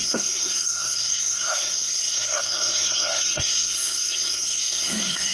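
A steady, high-pitched insect chorus, crickets, in quiet countryside, with one sharp click about three and a half seconds in.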